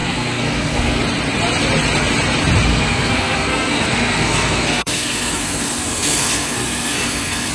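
Steady hum of a hydraulic CNC press brake during sheet positioning. After a sudden break it gives way to a fiber laser cutting machine at work, with short bursts of hissing assist gas from the cutting head.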